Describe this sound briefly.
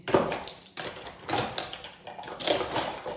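Rummaging through make-up brushes and small cosmetic containers: a steady string of light clicks and clatters of brush handles and lids knocking together.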